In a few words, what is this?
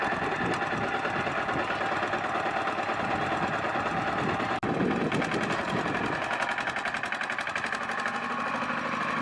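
tractor engine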